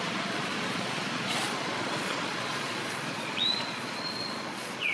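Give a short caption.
Steady outdoor background hiss with two thin, high whistled bird calls.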